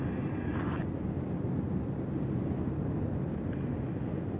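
Steady low roar of aircraft noise in flight, heard from an aircraft flying alongside an F-35. A short radio-like voice fades out with a click about a second in.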